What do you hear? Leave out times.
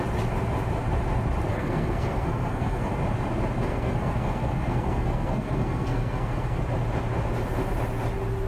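Fujikyu 6000-series electric train (a converted JR 205 series) running, heard from inside the passenger car: a steady rumble of wheels and motors on the rails.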